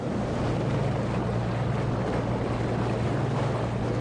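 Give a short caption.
Outboard-powered boats running at speed through choppy water: a steady engine drone under the rush of hull spray and wake, with wind buffeting the microphone.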